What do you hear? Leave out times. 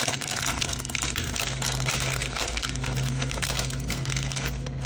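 Clear plastic wrapper crinkling as it is handled and pulled open around a small plastic toy.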